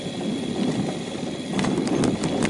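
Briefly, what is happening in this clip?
Bicycle riding over a dirt path: steady tyre rumble with frequent rattles and knocks from the bike jolting over bumps.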